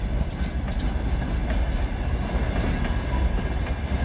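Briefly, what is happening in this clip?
Freight train of open gondola wagons rolling past: a steady, loud rumble of steel wheels on rail, with the clickety-clack of wheelsets over the rail joints and a thin steady high tone above.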